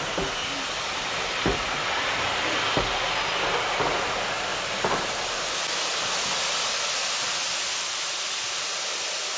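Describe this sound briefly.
Steam-hauled passenger train pulling away: a steady hiss of steam under scattered clicks and knocks from the coaches' wheels as they roll past.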